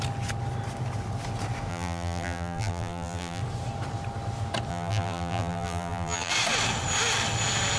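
Power drill with a driver bit tightening a terminal screw on a sprinkler controller. It runs with a steady whine, starting about two-thirds of the way in and lasting about three seconds, after a few light clicks from handling the wires.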